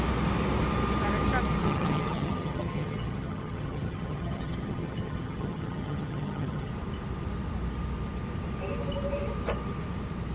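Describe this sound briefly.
Fire engine's diesel engine and pump running steadily: a low rumble with a faint steady tone above it, under the voices of firefighters.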